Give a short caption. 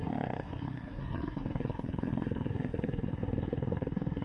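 Single-cylinder four-stroke engine of a Yamaha WR450F supermoto revving up and dropping back several times while riding, its pitch climbing and falling in repeated sweeps.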